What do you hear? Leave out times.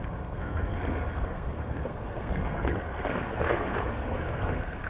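Wind buffeting the microphone, with small waves lapping against the shoreline rocks.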